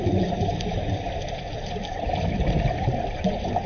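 Steady sound of moving water, as in an aquarium tank: a low, even rushing with a few faint ticks and no distinct events.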